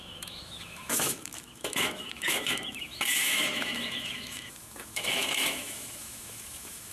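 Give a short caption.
Clattering of a hinged stainless wire grill basket closing over raw chicken wings and being set on a charcoal kettle grill: a few bursts of sharp metal clanks and rattles. A steady sizzle of the wings over the hot coals follows.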